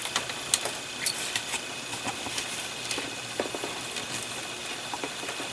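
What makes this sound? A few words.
model handling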